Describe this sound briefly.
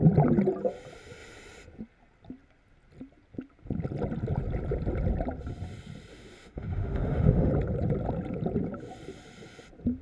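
A diver breathing underwater.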